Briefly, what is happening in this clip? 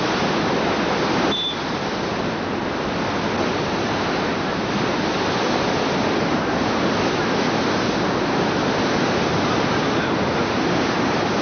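Steady outdoor rushing noise on a camcorder microphone.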